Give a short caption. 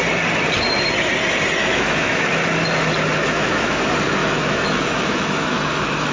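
Large diesel coach buses idling, a steady engine rumble with an even noise over it.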